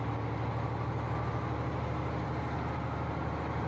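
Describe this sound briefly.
KiHa 40 diesel railcar under way.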